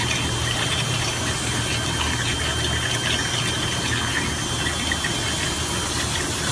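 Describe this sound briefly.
Suction unit of a cutting-fluid filtration machine running steadily, its hose drawing oil-and-water coolant emulsion out of a CNC machine's coolant tank: a steady low hum under a broad hiss, with a thin high whistle that comes and goes.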